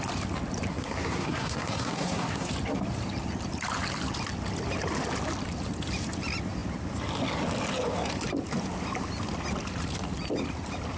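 Mussel-encrusted cultivation ropes being hauled out of the water into a boat: water splashing and streaming off them, with scattered wet knocks and scrapes as the heavy clumps drag over the gunwale.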